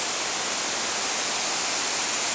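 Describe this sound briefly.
Waterfall spilling down a broad, sloping rock face into a pool: a steady, even rush of falling water.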